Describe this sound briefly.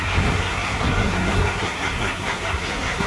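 DKW 3=6's two-stroke three-cylinder engine running while the car is driven, heard from inside the cabin along with road noise and body rattles.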